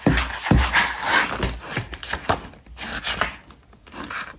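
Pages of a glossy album photobook being flipped through by hand: paper rustling, with several short flaps and taps as pages turn and fall.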